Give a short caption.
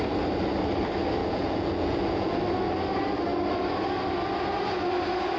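Racing motorcycle engines running at high revs on the circuit.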